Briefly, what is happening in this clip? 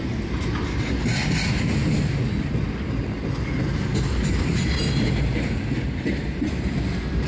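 Double-stack intermodal freight cars rolling past at close range: a steady low rumble of steel wheels on rail.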